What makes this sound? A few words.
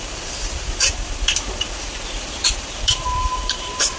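snail shells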